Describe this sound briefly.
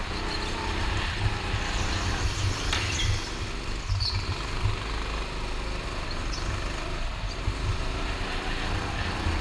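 Go-kart engine heard from on board the kart while lapping a track, its pitch rising and falling again and again as it speeds up and eases off, over a heavy low rumble.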